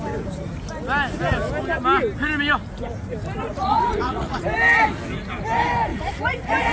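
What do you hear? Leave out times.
Scattered shouts and calls from youth rugby players and touchline spectators across an open pitch.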